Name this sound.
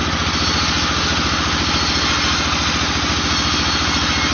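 band sawmill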